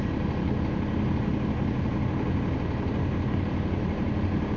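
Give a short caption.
Heard on board a 2011 NABI 40-SFW transit bus: its Cummins ISL9 inline-six diesel and ZF Ecolife six-speed automatic transmission running with steady road noise.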